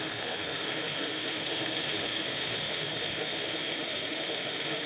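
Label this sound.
toy motor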